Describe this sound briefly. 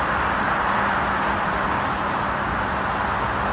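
Steady far-off hum of highway traffic, even and unchanging.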